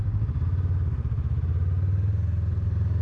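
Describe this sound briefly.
Honda Rebel 500's parallel-twin engine running steadily while riding.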